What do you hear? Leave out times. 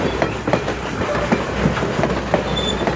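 A train of passenger coaches rolling past close by, the wheels clicking steadily over the rail joints over a continuous rumble.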